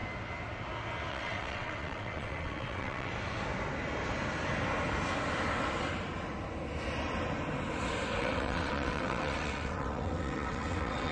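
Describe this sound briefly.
Boeing 737 jet engines under takeoff thrust as the airliner rolls down the runway: a steady jet noise that slowly grows louder.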